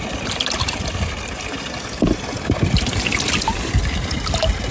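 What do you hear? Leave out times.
Water trickling and pouring out of a tipped plastic container into a flooded paddy as small fish slide out with it.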